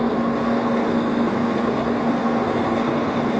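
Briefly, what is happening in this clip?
Truck's diesel engine idling steadily.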